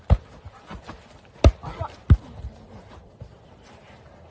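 A volleyball being knocked back and forth by people and a dog: three sharp thumps within the first two and a half seconds.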